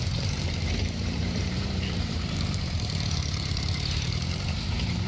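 Chevrolet K5 Blazer's 6.2-litre V8 diesel engine running steadily at low revs as the truck crawls over a rock slab.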